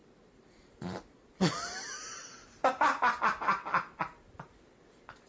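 Fart sounds: a short one about a second in, then a louder, longer raspy one, then a quick sputtering run of about eight short bursts, just as the kitten startles and leaps up.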